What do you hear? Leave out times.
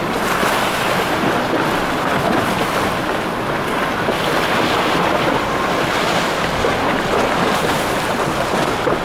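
Wind buffeting the microphone over splashing water and boat wakes, with passing boat engines running underneath; no single sound stands out beyond a few small splashes or knocks.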